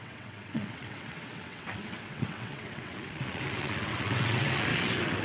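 Street traffic with a motor vehicle passing close by: engine hum and tyre noise swell about three and a half seconds in, peak, and fade away.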